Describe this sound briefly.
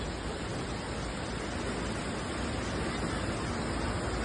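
Flash floodwater rushing across a flooded road, a loud, steady rush of noise with no let-up.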